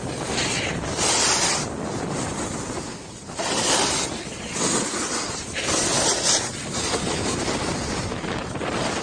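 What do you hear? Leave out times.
Wind rushing over the microphone of a camera following a snowboarder down a piste, mixed with the board's edge scraping over packed snow.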